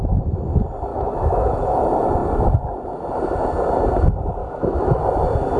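Water churning and gurgling around a camera held underwater, muffled, with irregular low thuds from movement in the water.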